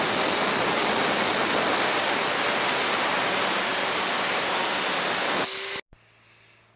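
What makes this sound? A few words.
angle grinder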